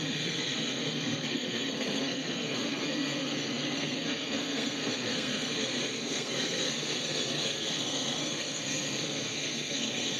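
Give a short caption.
Freight train cars rolling past, a steady unbroken noise of steel wheels on rail, heard through a live railway webcam's audio feed.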